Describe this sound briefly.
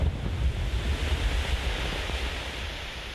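Controlled demolition blast: a TNT charge detonating unexploded cluster bombs buried in a pit.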